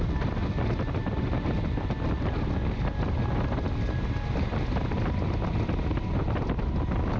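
Wind buffeting the microphone of a Triumph Trophy touring motorcycle riding at road speed, with the bike's engine running steadily underneath.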